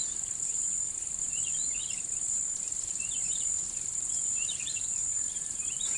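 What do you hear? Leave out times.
Steady high-pitched insect chorus.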